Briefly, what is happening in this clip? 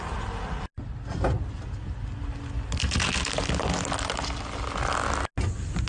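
A car tyre rolling over and crushing small objects in four separate clips, each with a short spell of crunching and crackling as the things break and flatten under the wheel, with brief dropouts between clips.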